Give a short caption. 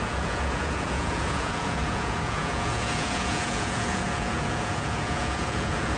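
Steady background noise of a workshop.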